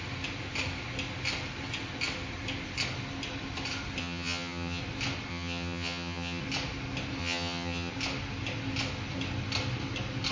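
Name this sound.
power press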